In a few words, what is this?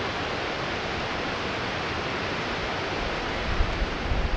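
waterfall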